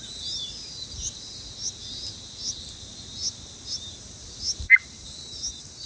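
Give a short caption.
Birds calling over a steady high-pitched insect drone.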